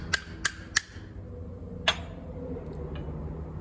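Sharp taps on a metal pucking die, about three a second, knocking a freshly pressed black powder puck out of the die; the tapping stops about a second in, with one more tap about two seconds in.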